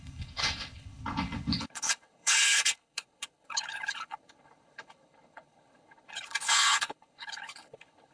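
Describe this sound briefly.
Scattered knocks and taps as wooden shims are set behind a door jamb.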